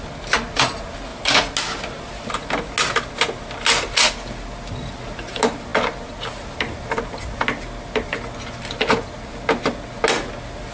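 Irregular sharp plastic clicks and snaps as the feed rollers of a Brother ADS-3000N document scanner are handled, popped out and fitted back into their holder inside the opened scanner.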